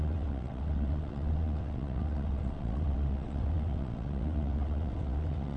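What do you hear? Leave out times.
Small tracked drilling rig running.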